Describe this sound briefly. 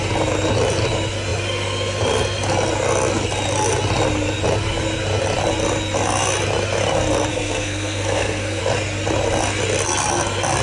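Electric hand mixer running steadily, its beaters clicking and scraping against a glass bowl as they work through stiff, crumbly butter cookie dough.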